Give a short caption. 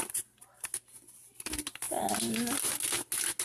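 Self-adhesive contact paper crinkling and crackling in irregular bursts as hands smooth and reposition it on a cardboard box.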